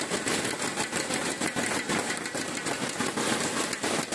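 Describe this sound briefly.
Spectators in a hall applauding after a rally, a dense clatter of many clapping hands.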